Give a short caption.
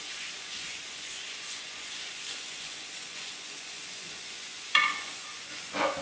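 Rolled egg for dashimaki tamago sizzling steadily in a square tamagoyaki pan over a gas burner, with a few sharp knocks as the pan and chopsticks are handled.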